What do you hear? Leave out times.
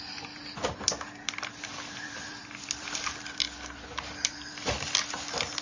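Clear plastic blister packaging crackling and clicking as it is cut open with scissors: irregular snips and crinkles.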